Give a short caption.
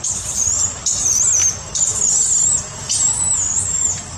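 Steady high-pitched insect drone.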